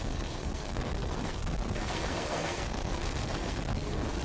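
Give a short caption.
Express train coaches rushing past close alongside a moving EMU train. A loud, steady rumble of steel wheels on rails and rushing air, with wind buffeting the microphone.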